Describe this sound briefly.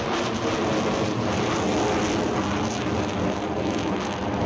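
Four F/A-18 Hornet jets flying a diamond-formation loop overhead.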